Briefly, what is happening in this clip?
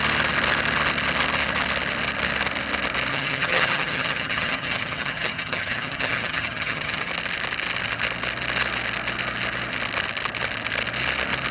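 Vehicle engine running steadily while driving along a road, under a steady hiss of road noise.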